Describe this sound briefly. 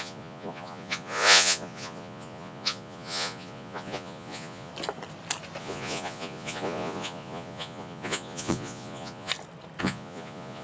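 Close-up chewing and biting of a mouthful of food.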